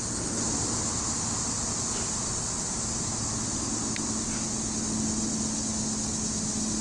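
Steady outdoor background noise with a high-pitched hiss or insect-like drone. A low, even hum like a distant engine or air-conditioning unit comes in about halfway through, and there is one sharp tick about four seconds in.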